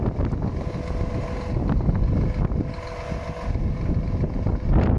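Scania R490 truck running its truck-mounted loader crane: a steady hydraulic whine over the engine as the boom lifts, under heavy wind noise on the microphone.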